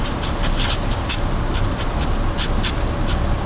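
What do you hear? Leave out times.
Felt-tip marker writing on paper: short, scratchy strokes in quick, irregular runs, with a steady low hum beneath.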